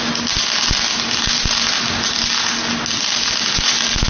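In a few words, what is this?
welding arc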